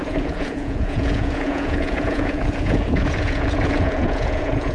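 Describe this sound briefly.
Mountain bike ridden fast down a dirt trail: knobby tyres rumbling over dirt and loose stones, wind buffeting the camera microphone, and a steady buzzing hum underneath.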